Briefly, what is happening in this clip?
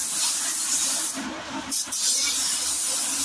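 Gravity-feed spray gun hissing steadily as compressed air atomises paint onto a car body panel. The hiss breaks off briefly a few times as the trigger is let off, over a steady low hum.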